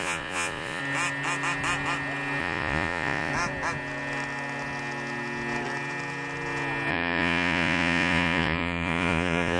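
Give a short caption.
Small gasoline engines of 1/5-scale RC dragsters running.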